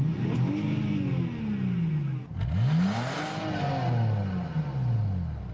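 Car engine revved twice while parked, its pitch rising and then falling back each time.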